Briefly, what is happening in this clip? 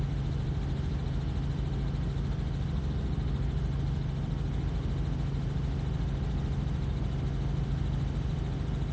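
Helicopter in flight heard from inside the cabin: a loud, steady drone with a strong low hum and constant hiss.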